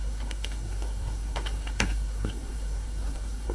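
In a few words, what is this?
computer keyboard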